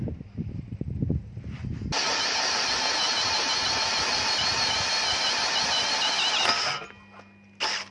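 Cordless drill driving a hole saw through steel plate to enlarge an existing hole: a loud, steady, high-pitched squeal of the saw teeth cutting. It starts about one and a half seconds in after a few low knocks and stops abruptly about five seconds later.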